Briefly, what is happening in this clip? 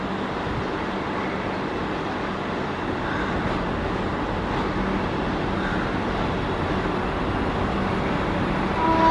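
Vande Bharat Express electric train set rolling in at low speed.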